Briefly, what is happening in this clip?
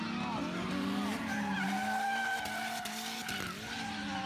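Drift cars' engines revving up and down hard as they slide sideways through the corners, the engine notes climbing and dropping over and over, with tyres skidding and squealing in several loud swells.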